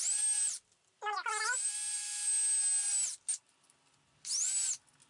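DeWalt cordless drill run in about five short bursts, one of them about two seconds long, its whine rising as it spins up and falling as it stops each time. It is drilling quarter-inch holes through thin 0.030-inch Lexan polycarbonate sheet into a wooden backing board.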